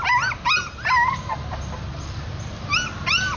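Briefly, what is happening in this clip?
Young puppies whimpering and yelping in many short, high-pitched cries that rise and fall in pitch.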